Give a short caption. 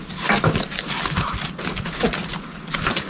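Domestic chickens, hens and a rooster, clucking and calling.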